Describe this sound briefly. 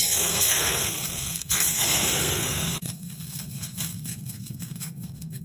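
Molten silver hissing and crackling in a damp sand mould.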